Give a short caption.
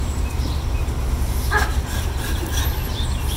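Outdoor ambience.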